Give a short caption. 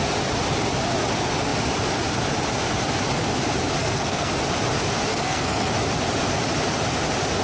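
A waterfall's rushing water.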